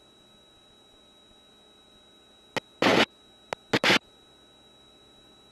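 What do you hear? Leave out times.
Aircraft intercom feed, near silent with a faint steady high whine.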